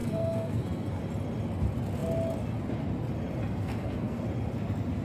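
Hong Kong double-decker tram running, a steady rumble heard from on board, with two short beeps about two seconds apart.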